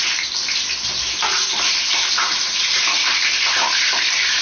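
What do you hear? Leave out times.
Chicken pieces frying in hot oil in a pan: a steady sizzle with many small crackles and spatters.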